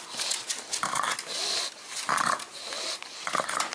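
A pug close to the microphone making short noisy sounds, in three main bursts about a second or more apart.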